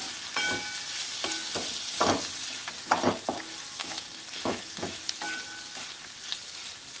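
Spatula scraping and knocking against a metal kadhai as onions, mushrooms and spices are stirred, over a steady frying sizzle. Some strikes leave the pan ringing briefly, and a cluster of louder scrapes comes about two and a half to three and a half seconds in.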